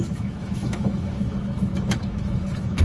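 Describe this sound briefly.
A boat's engine idling steadily.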